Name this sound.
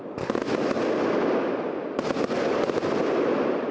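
fireworks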